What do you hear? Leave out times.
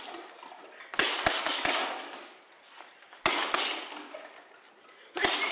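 Boxing gloves hitting a floor-to-ceiling ball in quick flurries of sharp smacks, the ball snapping back on its cord between punches. There are about seven flurries, with a short pause between each.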